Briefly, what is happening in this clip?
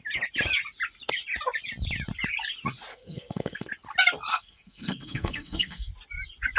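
A flock of young chickens, two to three months old (Lavender Orpingtons, Salmon Faverolles and others), clucking and calling steadily while they feed.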